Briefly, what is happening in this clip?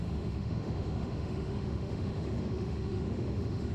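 Caterpillar C13 diesel engine of a NABI 40-foot transit bus, heard from the rear seats inside the bus, running steadily with a low rumble under a steady hum.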